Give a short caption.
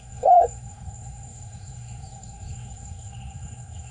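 Spotted dove cooing: a phrase of three or four deep, falling coos.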